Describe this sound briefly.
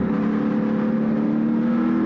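Street stock race car engine heard from inside the cockpit at racing speed.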